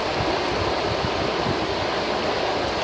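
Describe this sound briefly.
A shallow river rushing steadily over rocks in fast riffles, a constant even roar of water.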